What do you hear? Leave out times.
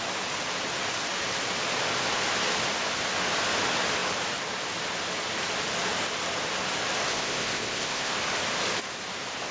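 Heavy rain pouring down with a steady, loud hiss, splashing on hard surfaces.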